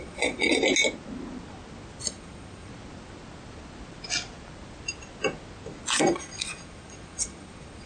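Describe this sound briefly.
Handling sounds of a cast-iron charcoal iron cover and its steel handle, with masking tape being pulled and pressed onto the cover.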